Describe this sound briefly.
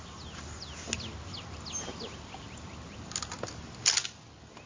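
Gunshots in a retriever training drill.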